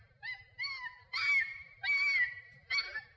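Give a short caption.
Chimpanzee screaming.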